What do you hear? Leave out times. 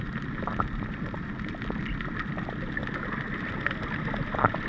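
Underwater sound heard through an action camera.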